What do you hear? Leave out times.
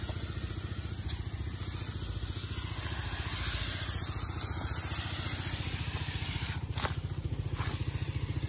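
Hissing spray from a power sprayer's hose nozzle over the steady drone of the sprayer's small Robin 3.5 petrol engine.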